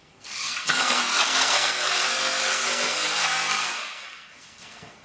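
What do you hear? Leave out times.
Corded electric drill driving a screw into the wooden wheel chock of a motorcycle crate.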